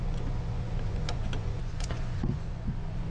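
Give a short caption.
Scattered light clicks and taps of hands working metal brake-line fittings in a truck engine bay, over a steady droning hum.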